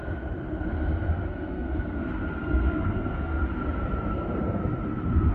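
Boeing 747's four jet engines on the landing roll: a steady rumble under a high whine that slowly falls in pitch.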